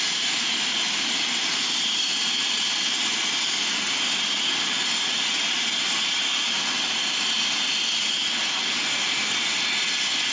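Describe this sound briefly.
Eurocopter EC135 rescue helicopter running on the ground before lift-off: twin turbines and rotor turning at a steady speed, a constant high turbine whine over the rotor and exhaust noise.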